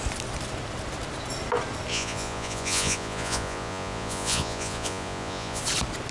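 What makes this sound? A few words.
card pack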